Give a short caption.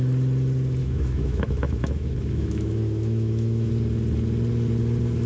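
Nissan Skyline R34 GT-R's RB26DETT straight-six, breathing through a custom 3-inch exhaust, driving on the road. The engine note climbs and levels off several times as it pulls through the gears.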